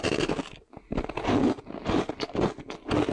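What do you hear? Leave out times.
Hard frozen matcha ice being bitten and chewed.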